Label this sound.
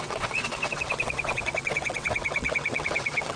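horse hooves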